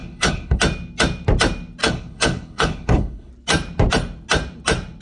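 Hammer blows on the steering knuckle of a K11 Micra's front suspension, about two to three sharp metallic strikes a second with a short pause partway through, to shock the lower ball joint's stud loose from the knuckle while the arm is lifted.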